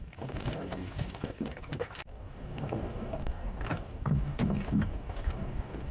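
Knocks and handling noise on a small outrigger boat as the fish-trap line is hauled over the side: one sharp click, the loudest sound, a little past halfway, then a few duller knocks.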